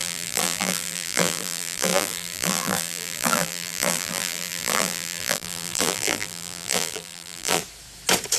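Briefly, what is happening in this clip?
A blade chopping wood.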